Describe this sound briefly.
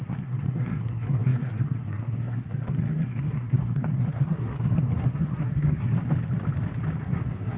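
Inside a car driving on a rough, potholed road: a steady low engine and road rumble under a constant hiss of the tyres.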